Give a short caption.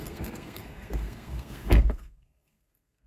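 Keys jangling and camera handling noise while walking, with a low rumble of wind on the microphone and scattered sharp clicks.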